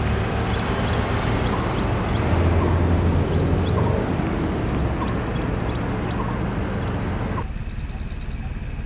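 Outdoor ambience of many short, high, rising bird chirps repeating over a steady background hiss and low hum. Near the end the whole sound drops suddenly to a quieter background.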